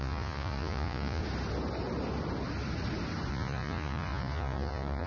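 Steady, loud noise of a moving car: road and wind noise with a low rumble, picked up by a dashcam microphone.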